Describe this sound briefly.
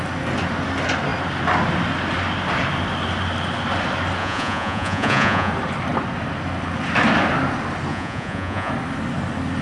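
Caterpillar tracked excavator's diesel engine running steadily while its demolition grab tears at the stand's steel frame and brick rubble.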